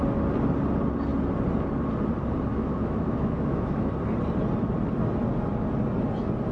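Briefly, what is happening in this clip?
Steady roar of cabin noise inside an Airbus A350-900, with air and engine noise running evenly and a faint low hum beneath.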